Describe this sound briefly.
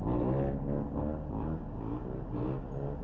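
A car driving along a street: engine hum and road noise.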